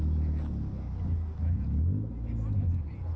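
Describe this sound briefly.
A car engine running, its low pitch rising and falling a few times.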